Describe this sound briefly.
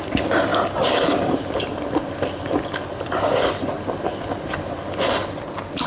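Close mouth sounds of a person eating braised noodles with green beans: slurping noodles and wet chewing, with a few louder sharp slurps or bites.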